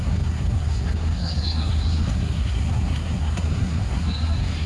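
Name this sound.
bird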